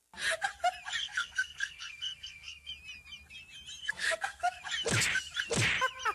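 High, warbling bird-like chirps over light clicking, then two loud sweeping noises that fall in pitch, about five and six seconds in.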